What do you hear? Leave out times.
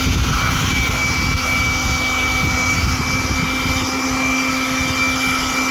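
A power tool running steadily, a constant high whine over a low rumble.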